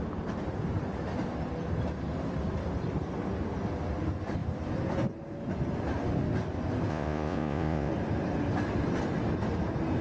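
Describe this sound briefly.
Suburban electric train under way, heard from aboard: a continuous rumble and clatter of wheels on the rails.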